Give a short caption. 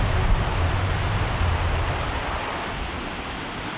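Creek water rushing over rocks as a steady hiss, with wind buffeting the microphone at times.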